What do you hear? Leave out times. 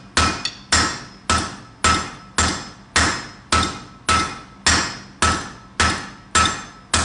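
Blacksmith's hammer forging metal on an anvil in a steady rhythm, each blow with a short metallic ring.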